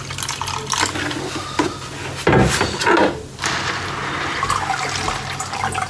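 Water poured from a plastic bucket onto a bed of clay pebbles, trickling steadily as it drains through the micro siphon into the tank below. Two thumps about half a second apart a little before halfway, as the bucket is set down.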